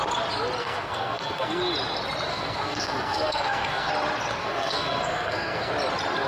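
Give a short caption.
Indoor basketball game sounds echoing in a large gym: a basketball dribbling and bouncing on the court, with short high sneaker squeaks and a steady background of players' and spectators' voices.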